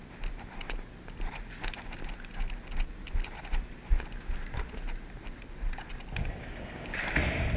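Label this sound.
footsteps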